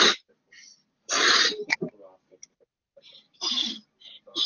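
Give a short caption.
Forceful breaths blown into a small rubber balloon as a diaphragm-strengthening breath-control exercise.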